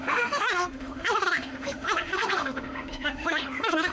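People's voices talking in short bursts, over a steady low hum.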